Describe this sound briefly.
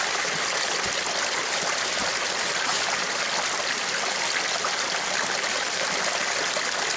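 Small creek trickling steadily over rocks in a short cascade.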